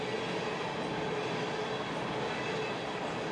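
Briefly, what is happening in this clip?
Freight train of railroad tank cars rolling past at speed: steady rumble and clatter of wheels on the rails.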